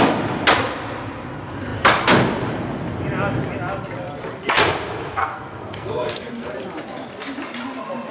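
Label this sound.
musket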